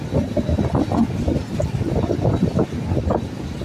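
Running noise of a passenger train heard from an open coach door: the rumble and clatter of wheels on track, with wind buffeting the microphone in uneven gusts. It is mixed with the rumble of a goods train of open wagons passing on the next line.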